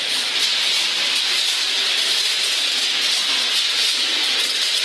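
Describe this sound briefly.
Steady hissing machinery noise of a running packing line: multihead weigher, bucket conveyor and form-fill-seal bagger.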